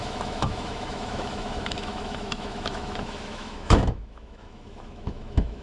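Steady road and engine noise inside a moving pickup truck's cab, with a few light clicks. A sharp thump comes about three and a half seconds in, after which the noise is much quieter.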